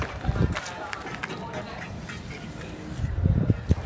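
Steel trowel scraping and patting wet cement mortar along a wall ledge in short strokes, with voices in the background.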